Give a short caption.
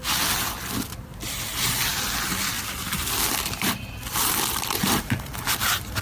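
Hands pressing into grey textured slime studded with letter beads, a soft crackling rustle in patches.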